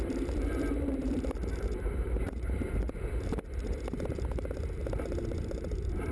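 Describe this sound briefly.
Honda Civic Type R FD2's 2.0-litre four-cylinder engine under track driving, heard inside the cabin over a heavy low road rumble.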